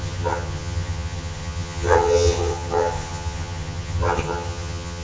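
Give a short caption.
A dog barking, about seven short barks spread through.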